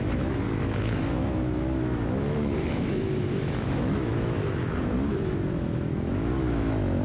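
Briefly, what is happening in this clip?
Dirt bike engine at race pace, its pitch repeatedly rising and falling as the throttle opens and closes through turns and jumps. It is heard close up from on the bike.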